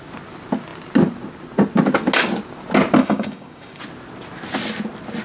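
A series of sharp clicks and knocks as a 6 Ah Ryobi 18V battery pack is seated in a Ryobi 18V cordless lawn mower's battery compartment and the compartment is closed, the loudest knocks about a second, two and a half and three seconds in.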